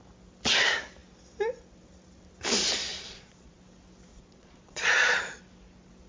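Three sharp, breathy bursts of sound from a man, about two seconds apart, with a short falling squeak just after the first.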